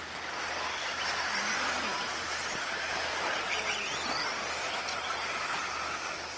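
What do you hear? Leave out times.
Radio-controlled off-road buggies racing on a dirt track: a steady hiss of motors and tyres on dirt, with a few faint rising whines as cars accelerate.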